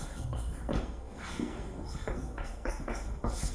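Chalk writing on a chalkboard: a faint series of short scratchy strokes as a word is written out and underlined.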